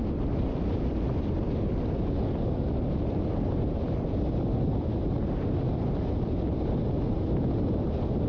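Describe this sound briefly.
Steady low rumble of a car driving: road and wind noise, unbroken throughout.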